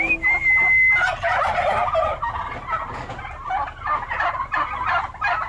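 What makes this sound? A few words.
turkey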